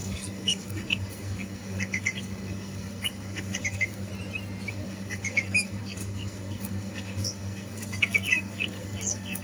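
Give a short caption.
Bulbul chicks giving short, high begging chirps, scattered and irregular, as they gape for food. A low steady hum runs underneath.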